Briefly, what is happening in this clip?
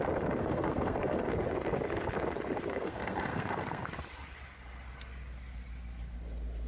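A vehicle driving along a rural road, heard from on board.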